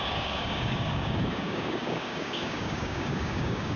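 Airbus A330-300 jet engines running at taxi power, a steady rushing noise, with wind buffeting the microphone. A higher hiss sits on top for the first couple of seconds, then drops away.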